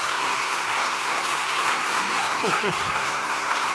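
Audience applauding steadily, with a few faint voices mixed in.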